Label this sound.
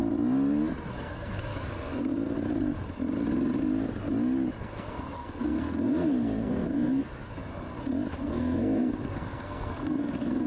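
dirt bike engine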